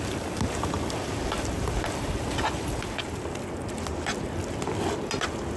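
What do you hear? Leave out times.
Diced vegetables and meat sizzling in a frying pan over a wood fire, with sharp clicks and taps as a spoon stirs them.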